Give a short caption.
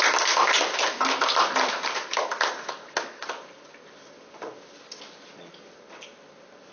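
A small audience applauding.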